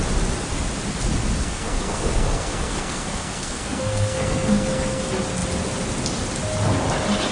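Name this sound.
thunderstorm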